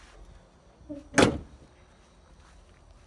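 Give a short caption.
A Camaro Z28's hood slammed shut.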